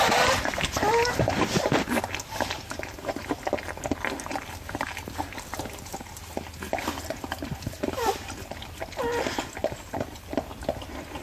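Springer spaniel bitch licking and nuzzling her newborn puppy: soft, wet licking and mouth clicks. A few brief squeaks come from the newborn puppy, with a louder falling cry near the end.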